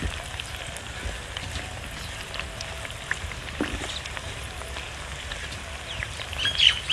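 Strips of moringa root frying in mustard oil in a clay pot: a steady sizzle with small crackles as a wooden spoon stirs them. A few louder scrapes and a sharp knock come near the end.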